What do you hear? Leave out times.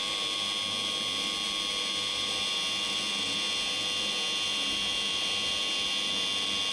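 Electric wrapping-test machine running, a loud steady high-pitched whine from its motor and drive as it rotates to wind 2 mm heavy-coated steel wire around itself for a wrap test.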